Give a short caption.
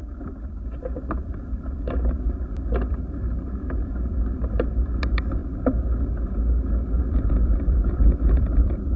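Wind rumble and buffeting on the microphone of a moving action camera, with scattered clicks and knocks from the camera's mount.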